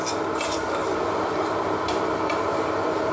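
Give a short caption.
Boiled dal poured into a pot of fried masala and stirred in with a spatula: scattered knocks and scrapes of the spatula on the pot over a steady sizzle.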